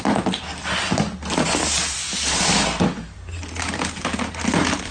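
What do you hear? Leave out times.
Hollow plastic Easter eggs being handled: picked out of a plastic basket and set down on a hard surface.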